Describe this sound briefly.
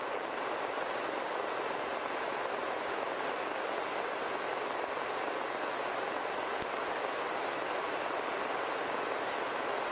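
Steady rushing noise inside the cabin of a Robinson R44 helicopter in cruise flight: airflow, rotor and engine blended into one even sound with no clear beat or tone.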